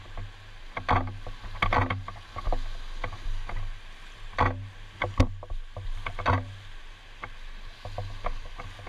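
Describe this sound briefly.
Inflatable kayak running whitewater rapids: a steady rush and low rumble of churning water.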